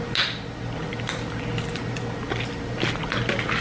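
A few sharp mouth clicks and lip smacks, the loudest about a third of a second in and fainter ones later, as someone tastes a sweet drink.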